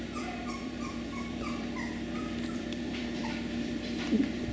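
Beagle puppies whimpering: many short, high squeaks, with a louder whine about four seconds in, over a steady low hum.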